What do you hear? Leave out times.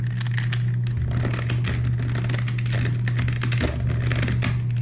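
Plastic clicking and scraping from a GAN 3x3 speed cube being twisted and pried at to pop its pieces out, the cube tight and resisting, with a paper towel crinkling under it. A steady low hum runs underneath.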